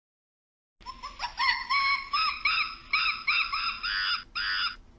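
A primate calling: a short rising note, then a run of repeated arching hoots, about three a second. It starts about a second in and cuts off abruptly near the end.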